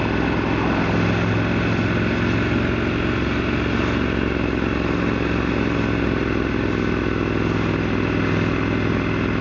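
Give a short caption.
Triumph Scrambler 1200 XC's 1200 cc parallel-twin engine running in city riding, its pitch rising and falling as the bike accelerates and slows.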